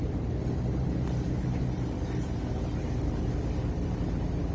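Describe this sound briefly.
Steady low rumble of idling city buses and road traffic.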